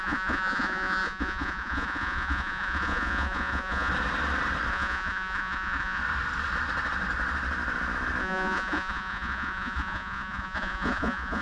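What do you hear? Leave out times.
Dirt bike engine running under load on a trail ride, its pitch rising in several quick revs as the throttle is opened, over a steady rushing noise.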